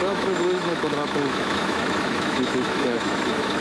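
Steady engine noise from fire engines running at a fire scene, with a person's voice talking over it.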